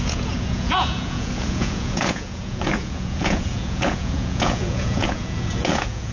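Marching drum beating single strikes in steady march time, a little under two strikes a second, settling into an even beat from about two seconds in.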